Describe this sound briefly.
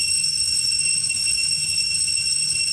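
Steady, unbroken high-pitched drone of a cicada chorus, one shrill tone with overtones, over a low rumble.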